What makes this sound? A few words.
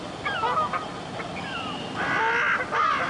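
goose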